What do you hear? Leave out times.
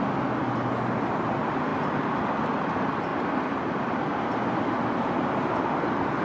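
Steady road traffic on a busy street: cars and other motor vehicles passing, engines running and tyres on the road, without letting up.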